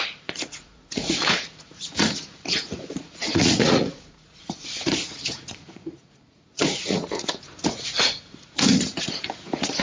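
Thuds, slaps and foot scuffs of two people working through a hand-to-hand martial-arts combination with a takedown. The hits come as two runs, split by a moment of dead silence about five and a half seconds in.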